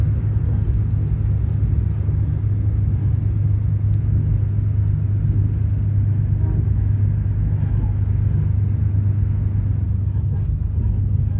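Endeavour diesel railcar running at speed, heard from inside the passenger carriage: a loud, steady low drone and rumble from engine and wheels, with a few faint rattles near the end.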